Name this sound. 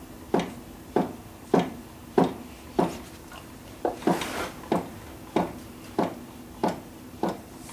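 clicking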